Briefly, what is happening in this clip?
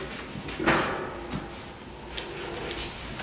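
A struggling cat in a cone collar thrashing on a metal grooming table, making a run of sharp knocks and scrapes.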